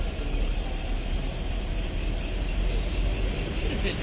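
Steady low rumble of road traffic engines, with crickets chirping in an even pulse.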